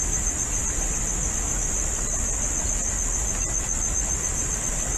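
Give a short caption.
Steady, high-pitched chorus of insects at dusk, a fast even trilling that runs on without a break.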